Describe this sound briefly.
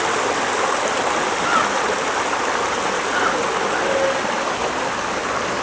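Shallow, rocky mountain creek running over stones and small riffles.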